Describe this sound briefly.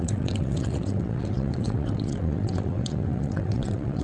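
Italian Greyhound puppy chewing a breath-freshening dog chew, a steady run of small irregular crunches and wet mouth clicks, over a steady low hum.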